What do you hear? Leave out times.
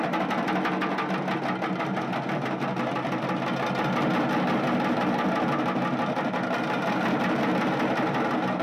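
Dhol tasha band playing: a tasha rattling out rapid rolls over several large stick-beaten dhol drums, a loud, dense wall of strokes.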